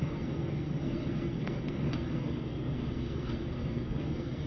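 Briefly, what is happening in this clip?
Steady low background hum, like machinery running in the room.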